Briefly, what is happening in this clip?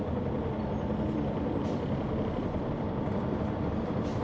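The Caterpillar C9 ACERT diesel engine of a Neoplan AN459 articulated transit bus, heard from inside the cabin, running under steady load.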